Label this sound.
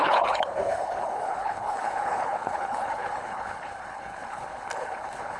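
pool water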